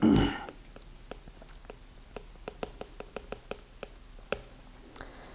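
Stylus tip tapping and clicking on a tablet's glass screen during handwriting: a run of light, irregular clicks, several a second, for about four seconds.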